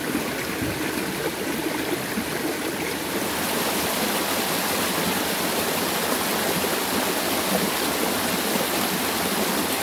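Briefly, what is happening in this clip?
A shallow mountain stream flowing over rocks.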